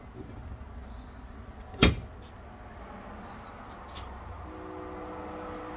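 A single sharp metal clank about two seconds in, the steel Subaru flywheel being set down on the aluminium adapter plate, over a steady low hum; a faint steady tone comes in near the end.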